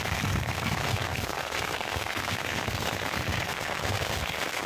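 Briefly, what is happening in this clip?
Steady rain falling on the ground and roofs, an even hiss.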